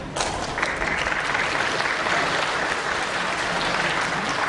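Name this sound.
audience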